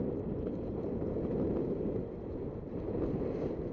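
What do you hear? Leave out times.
Wind rushing over the microphone of a camera carried by a skier going downhill. Short hissing scrapes of skis on snow come and go.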